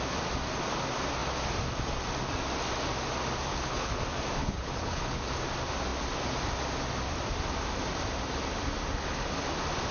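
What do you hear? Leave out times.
Loud, steady rushing of white water tumbling over a weir, with wind rumbling on the microphone.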